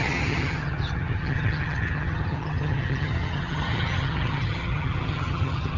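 Outdoor background: a steady low rumble with a faint hiss and no distinct events.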